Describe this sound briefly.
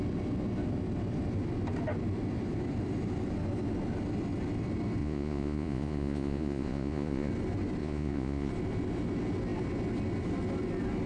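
Boeing 767-300ER twin turbofan engines at take-off power, heard inside the cabin: a loud, steady rush and rumble with a thin high whine, as the airliner accelerates down the runway and lifts off into the climb.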